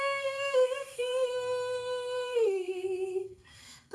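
A woman's voice singing unaccompanied, holding one long note that steps down in pitch about two and a half seconds in and fades out shortly before the end.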